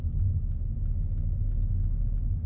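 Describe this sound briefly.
Steady low rumble of engine and road noise heard from inside a moving car's cabin, with a few faint clicks scattered through it.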